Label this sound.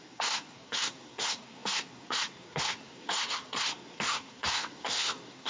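paintbrush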